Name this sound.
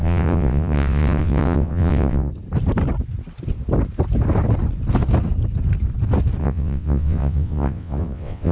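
wind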